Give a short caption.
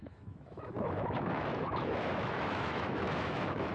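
Alpine skis hissing and scraping over packed snow at speed.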